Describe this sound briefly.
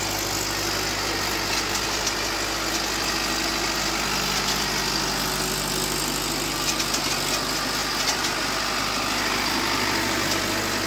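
Tractor engine running steadily.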